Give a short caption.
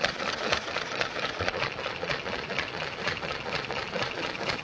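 Old hit-and-miss stationary gas engine running with a fast, steady mechanical clatter.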